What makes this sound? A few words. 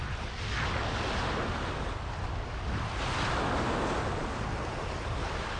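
ocean waves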